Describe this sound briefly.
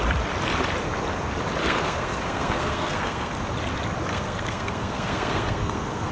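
Steady rush of water flowing over a rocky dam, with small scattered splashes.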